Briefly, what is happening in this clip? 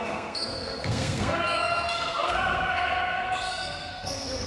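Basketball bouncing on a hardwood gym floor during play, with players' shouts and calls ringing in the echoing sports hall.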